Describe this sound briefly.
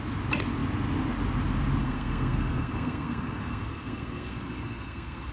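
Road traffic passing, a low rumble that swells and fades.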